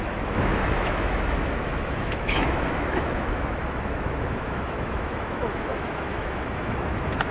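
Steady rushing of river water with wind buffeting the microphone as a low rumble, broken by a couple of light clicks.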